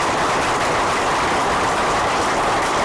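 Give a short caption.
Loud applause from an audience of many people clapping together, steady and dense throughout.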